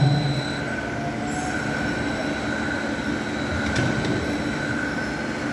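Automated wine-barrel handling machine running, its electric gear motor and chain drive moving an oak barrel, with a steady high whine over an even mechanical noise. A faint click comes about four seconds in.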